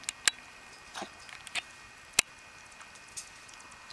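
Scattered light clicks and taps, with one sharp snap about two and a half seconds in, over a faint steady hum.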